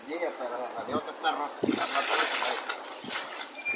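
River water sloshing and splashing as a cast net is gathered and swung by someone wading waist-deep, ending in a splash as the net lands on the water. Faint talk in the first second or two.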